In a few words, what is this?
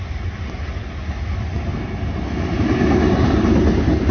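freight train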